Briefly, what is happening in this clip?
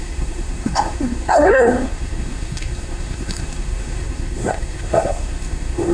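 Three-week-old puppies whimpering and yelping in high, falling squeals.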